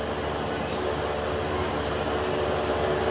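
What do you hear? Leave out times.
Steady background hum and hiss with a faint held tone, even throughout.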